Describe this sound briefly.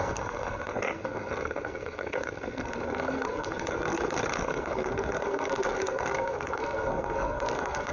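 Wind rushing over the microphone and road rumble from an electric bike riding fast, with a steady high whine.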